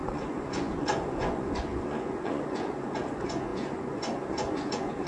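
A perforated metal spatula scraping and clicking against a metal kadhai while stirring a thick pea-and-paneer masala, with irregular faint ticks a few times a second.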